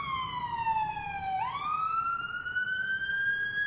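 Ambulance siren wailing: a slow falling sweep, then a quick rise about one and a half seconds in that keeps climbing slowly until it starts to fall again near the end.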